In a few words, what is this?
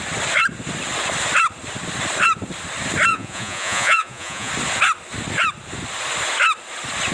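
dog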